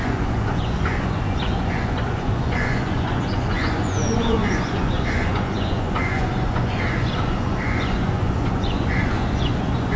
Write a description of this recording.
morning. listening through hotel window